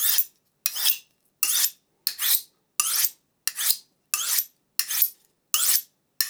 Sound effects > Objects / House appliances
Sharpening a knife with a musat 4
Sharpening a knife with a musat. Recorded in a real kitchen on Tascam Portacapture X8. Please write in the comments where you plan to use this sound. I think this sample deserves five stars in the rating ;-)
restaurant, sharp, sharpening, kitchen, cutting, cooking, ceramics, food, knife, steel, tool, blade, campus, metal, edge, clinking, cut, cook